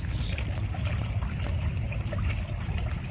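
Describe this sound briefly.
Shallow water trickling and running in a flooded rice-field channel, under a steady low rumble.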